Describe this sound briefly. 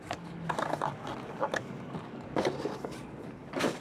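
Panini Court Kings trading card box being unwrapped and opened: packaging and foil packs crinkling, tearing and scraping in a run of short, uneven bursts.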